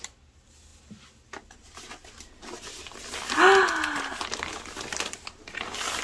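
Clear plastic wrapping crinkling, with cloth rustling, as a plastic-wrapped folded pajama set is pulled out of a cloth drawstring bag; it starts with a few light clicks and grows into dense crinkling after about two and a half seconds. A short pitched sound that falls in pitch comes a little past halfway and is the loudest moment.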